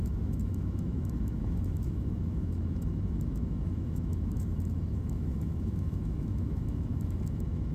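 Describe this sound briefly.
Jet airliner cabin noise on the ground before take-off: a steady low rumble of the engines at low thrust and the wheels rolling on the taxiway, with a faint steady high whine.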